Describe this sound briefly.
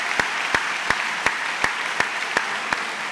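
Audience applauding.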